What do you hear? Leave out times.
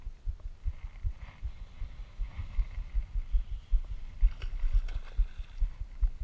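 Wind buffeting the camera's microphone.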